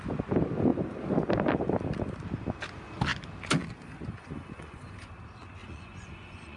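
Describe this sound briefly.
Footsteps on asphalt with handling noise and a few sharp clicks and knocks.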